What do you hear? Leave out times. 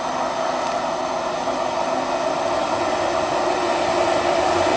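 EU07 electric locomotive hauling passenger coaches approaches and passes close along the platform, growing steadily louder as it nears.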